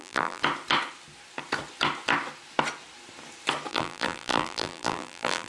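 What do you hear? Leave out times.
Chef's knife dicing bell peppers on a wooden chopping board.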